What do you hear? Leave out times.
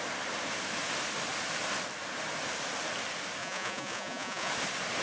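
Fountain Geyser erupting.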